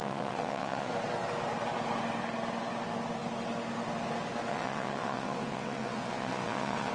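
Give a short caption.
Sea-rescue helicopter hovering low over the water: its rotor and turbines make a steady, loud drone.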